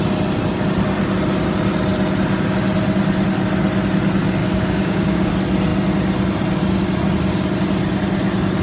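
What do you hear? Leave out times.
GOLDFIST automatic carpet washing machine running: a steady electric motor hum under the hiss of water jets spraying onto the rotating brushes and the rug.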